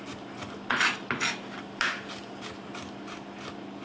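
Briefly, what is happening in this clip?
Chef's knife chopping mushroom stems on a plastic cutting board: a few scattered knocks of the blade on the board.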